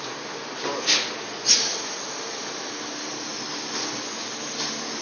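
Compressed-air paint spray gun hissing steadily as paint is sprayed, with two short louder bursts of hiss in the first two seconds.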